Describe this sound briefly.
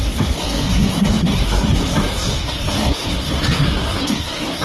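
A hand rubbing across a primed car body panel.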